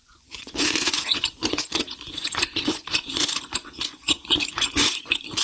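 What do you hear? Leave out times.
Close-miked wet, sticky eating sounds: black bean sauce instant noodles being slurped and chewed.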